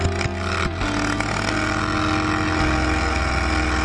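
Racing lawn tractor engine running steadily at speed, its pitch shifting a few times.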